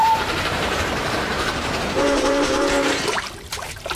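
Model train running on its layout, with a short high whistle at the start and three short horn blasts a little after two seconds in.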